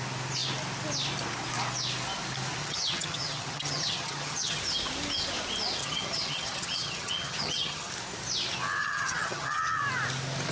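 Birdsong: a small bird gives rapid, repeated high chirps that sweep downward, and from about eight and a half seconds in crows caw a few times. A low steady hum runs beneath.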